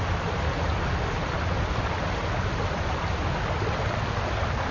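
Steady rushing noise like flowing water, with a low hum beneath it.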